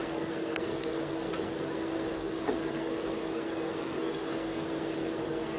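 Steady hum of a running machine, one constant tone over an even hiss, with a faint click about half a second in and another about two and a half seconds in.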